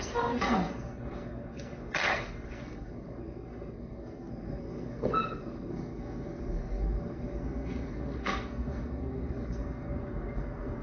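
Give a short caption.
Electric potter's wheel running with a steady hum and low rumble while wet clay is pressed and shaped by hand. Scattered sharp knocks and clunks are heard.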